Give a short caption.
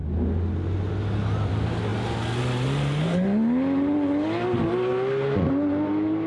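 Audi RS6 C7 Performance's twin-turbo V8 through an Akrapovic exhaust, revving and accelerating hard, the pitch climbing and dropping back at each gear change.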